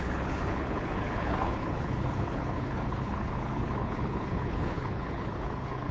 berlin: friedelstraße - the city, the country & me: sewer works
vibrating tamper, excavator loads a truck
the city, the country & me: december 5, 2013